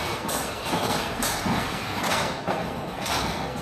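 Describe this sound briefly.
Combat robots slamming into each other in the arena: a run of sharp metallic clanks and impacts, about seven of them at uneven intervals.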